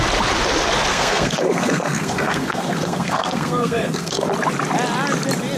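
Water and wind noise around a kayak on a lake. About one and a half seconds in it changes to a quieter bed of faint scattered clicks and short wavering calls.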